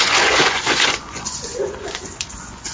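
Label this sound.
rustling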